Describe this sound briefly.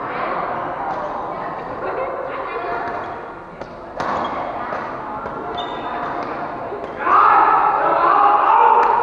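Badminton rally in an echoing sports hall.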